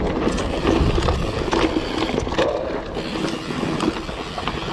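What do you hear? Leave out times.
Mountain bike riding fast down a dirt forest singletrack: knobby tyres rolling over dirt and roots, with the bike rattling and knocking over bumps.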